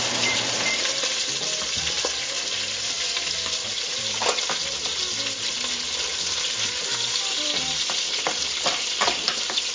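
Chicken thighs sizzling and spattering in hot olive oil in the Instant Pot's steel inner pot, a steady frying hiss, with a few sharp clicks of metal tongs against the pot as pieces are lifted out.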